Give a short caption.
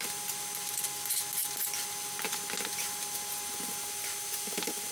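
Hands working cookie dough on paper-covered counter: scattered light taps, rustles and crinkles, over a faint steady hum.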